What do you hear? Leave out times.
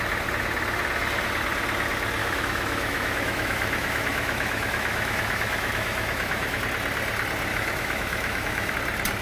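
Band sawmill running steadily, a continuous machine hum with a steady higher-pitched tone above it.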